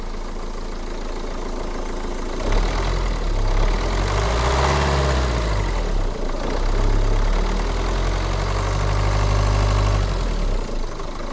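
Renault Scenic II 1.9 dCi four-cylinder turbodiesel idling, then revved: the engine speed rises and falls about two and a half to five and a half seconds in, is held up again for several seconds, and drops back to idle near the end. The repaired intercooler pipe gives no hiss of escaping air.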